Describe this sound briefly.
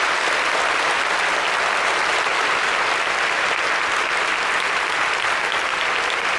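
A crowd applauding: a steady, even sound of many hands clapping.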